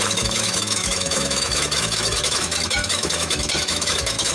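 A balloon whisk beating eggs and sugar in a large ceramic mixing bowl, its wires scraping round the bowl in rapid strokes. The mixture is aerating and has almost doubled in size.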